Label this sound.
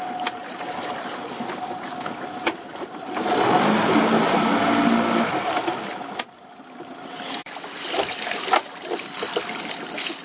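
outboard motor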